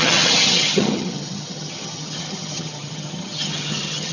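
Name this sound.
compressed air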